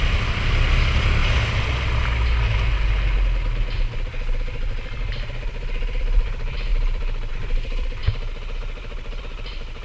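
Yamaha WR250 dirt bike's single-cylinder four-stroke engine running on the move over a rough dirt track, with wind rumbling on the bike-mounted microphone and a few knocks from bumps. It gets quieter in the second half as the bike eases off.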